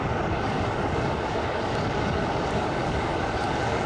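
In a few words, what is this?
freight train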